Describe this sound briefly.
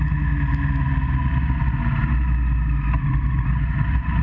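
Motorcycle engine running steadily under way.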